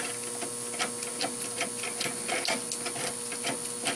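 Light, irregular metal clicks and taps as a bolt is turned out of a steel puller block by hand, with one sharper clink a little before three seconds in. A steady hum runs underneath.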